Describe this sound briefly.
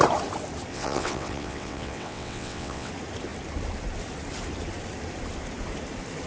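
Water of a small shallow river running.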